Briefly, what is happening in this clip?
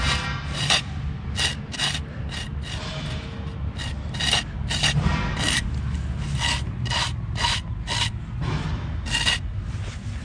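Metal jointing iron scraping and rubbing along fresh mortar joints between stone coping slabs, a long run of short strokes as the pointing is struck and finished.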